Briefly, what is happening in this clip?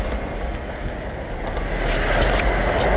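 Road traffic passing close by.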